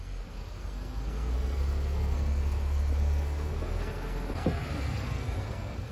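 A car driving past, its low engine and tyre rumble swelling over a couple of seconds and fading away, with a short click about four and a half seconds in.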